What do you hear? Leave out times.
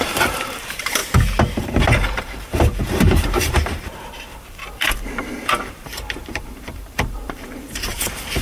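Plastic dashboard trim clicking, knocking and rattling as the centre-stack bezel is worked loose by hand and a plastic pry tool is used on the module stack: scattered sharp clicks and taps at uneven intervals.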